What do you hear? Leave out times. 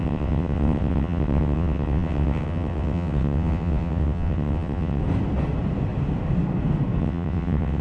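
Izuhakone Railway Daiyuzan Line three-car electric commuter train running along the track, heard from inside the front car: a steady rumble of wheels on rails and running gear.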